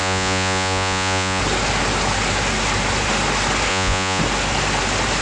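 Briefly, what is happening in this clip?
Steady noise of a motorboat under way: a low engine drone beneath a constant rush of water and air.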